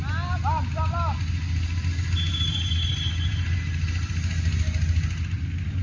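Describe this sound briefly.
Steady low drone of a running engine close to the microphone, with distant shouts from players on the pitch and a few sharp knocks.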